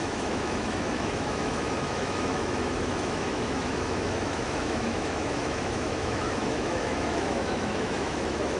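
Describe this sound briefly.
Tea-factory leaf-processing machinery running: a steady, unbroken mechanical din from the belt-driven machines in the hall.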